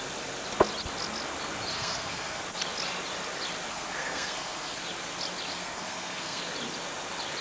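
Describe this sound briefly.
Outdoor background with small birds chirping again and again, a faint steady high tone running underneath.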